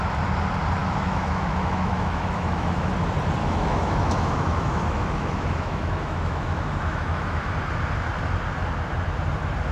Anykščiai, Lithuania, noisy crossroads
traffic in crossroad at the bus station
Utenos apskritis, Lietuva, 1 August